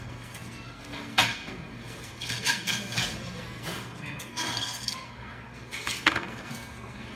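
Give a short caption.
Scattered clicks, taps and clinks of a soldering iron and small tools being handled against a 3D-printer heated-bed circuit board on a table.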